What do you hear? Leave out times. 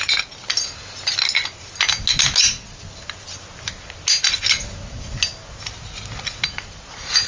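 Sharp metal clicks and clinks as a pulley roller and bolt are fitted into a steel bracket.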